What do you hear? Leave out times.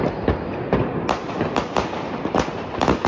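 Many fireworks and firecrackers going off at once across the surrounding streets: a continuous crackle of bangs and pops near and far.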